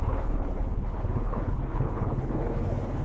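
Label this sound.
helicopter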